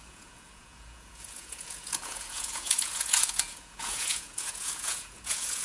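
Plastic cling wrap crinkling as it is pulled and stretched over a glass mixing bowl: a run of crackly rustles that begins about one and a half seconds in and stops shortly before the end.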